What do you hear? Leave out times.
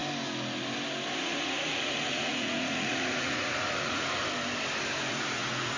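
Multi-engine modified pulling tractor, its supercharged open-header engines running at full throttle through a pull, with the engine note wavering up and down as the big rear tyres spin and bite.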